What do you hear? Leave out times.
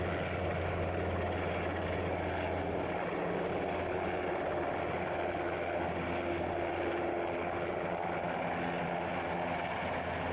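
NHIndustries NH90 twin-turbine helicopter in flight, its four-blade main rotor and turbines running steadily loud. Its held tones shift slightly in pitch as it manoeuvres.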